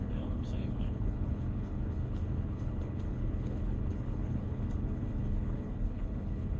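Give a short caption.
Car cabin noise while driving: a steady engine drone and tyre rumble heard from inside the car.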